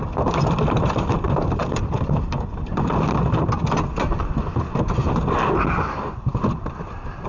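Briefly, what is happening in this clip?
Clicks and rattles of a plastic dog crate's wire door as it is unlatched and opened, over a steady low rumble.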